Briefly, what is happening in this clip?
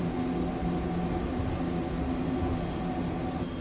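Airbus A400M's turboprop engines heard inside the cockpit: a steady drone with several held propeller tones.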